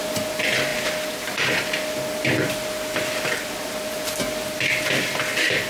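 Soft, scattered knocks and rustles of halved plums being handled and settled in a metal pot, over a faint steady tone.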